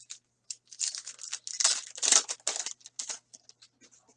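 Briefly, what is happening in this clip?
A hockey card pack's wrapper being torn open and crinkled by hand.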